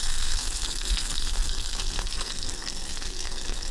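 Round slices of meat sizzling in fat in a frying pan: a steady hiss with fine, fast crackling.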